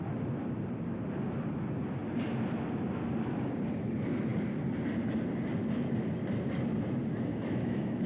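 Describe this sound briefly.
Passenger train running across a steel truss rail bridge, heard from inside a coach at an open window: a loud steady rumble with the clickety-clack of wheels over rail joints.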